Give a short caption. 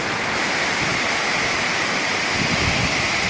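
Tortum Waterfall's water pouring down the rock face: a steady, even rush of falling water.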